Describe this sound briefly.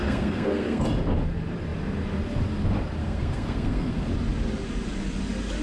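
Ghost train car running along its track with a steady low rumble, and three sharp knocks.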